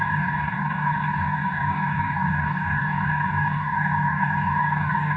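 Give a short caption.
Tractor engine running at steady revs with a steady whine, holding the same pitch throughout.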